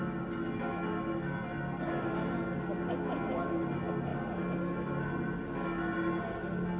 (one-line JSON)
{"title": "Ungelt Square - Ungelt at noon", "date": "2015-04-12 12:00:00", "description": "Combination of Bells at Ungelt square, Sunday 12 pm", "latitude": "50.09", "longitude": "14.42", "altitude": "203", "timezone": "Europe/Prague"}